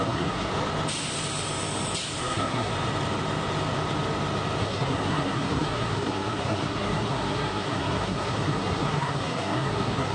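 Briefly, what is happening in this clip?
Prevost H3-45 coach bus idling with a steady low hum and a thin whine.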